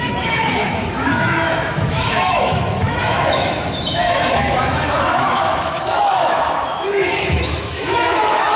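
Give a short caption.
A basketball being dribbled and bouncing on a gym's hardwood floor during a game, with players' and spectators' voices calling out, all echoing in a large hall.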